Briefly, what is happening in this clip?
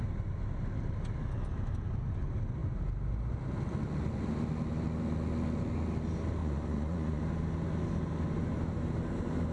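Single-engine light aircraft's piston engine and propeller heard from inside the cockpit during a touch-and-go: running at reduced power through the approach and landing.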